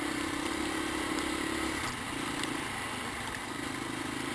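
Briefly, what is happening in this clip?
Honda ATC250ES Big Red three-wheeler's single-cylinder engine running steadily under way on a dirt trail. Its note dips briefly a few times early on.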